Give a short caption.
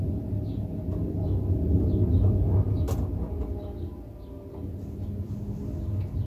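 Light clicks and taps of small plastic model railway pieces being handled and set down on the layout, over a low, uneven rustling rumble.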